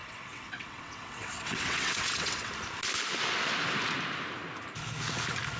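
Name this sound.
shotgun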